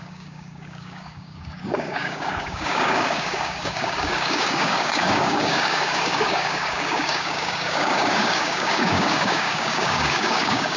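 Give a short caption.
Muddy water sloshing and splashing around an Asian elephant rolling in a shallow pool, mixed with wind on the microphone.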